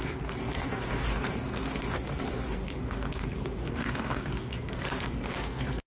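Crinkling and rustling of a clear plastic bag of iridescent shredded Easter-basket filler being handled, full of small irregular crackles. The sound cuts off suddenly near the end.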